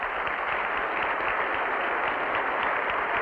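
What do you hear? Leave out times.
Audience applauding.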